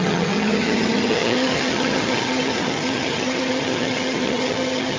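Countertop blender running at full speed, blending pancake batter. Its motor pitch rises over about the first second and a half as it spins up, then holds steady.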